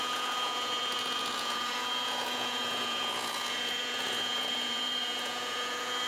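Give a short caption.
A 1960s Walita BBP portable electric hand mixer running at a steady speed, its beaters turning in cake batter in a plastic bowl. The motor gives an even whine.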